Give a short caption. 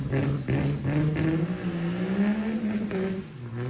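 Pickup truck doing a burnout: the engine revs up.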